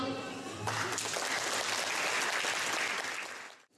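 Audience applauding, starting about a second in after a sentence of speech and cutting off suddenly near the end.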